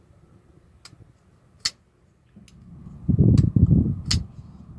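A folding pocket knife worked in the hand: four sharp clicks of the lock bar and blade as the lock is disengaged and the blade moved, the loudest about two seconds in, with low rustling of hands on the knife in the second half.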